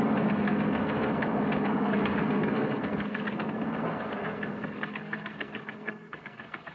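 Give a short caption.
Piston-engined airliner in flight.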